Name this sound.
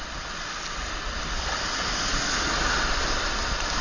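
river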